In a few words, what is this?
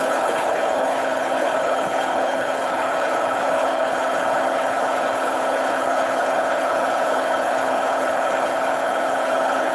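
electric train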